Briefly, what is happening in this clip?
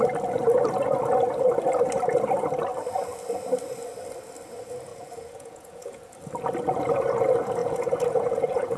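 Scuba diver breathing through a regulator underwater.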